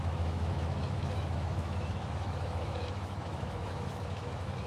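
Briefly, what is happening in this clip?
A steady low mechanical hum over a steady wash of running water.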